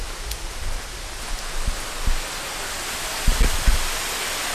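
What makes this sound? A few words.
fountain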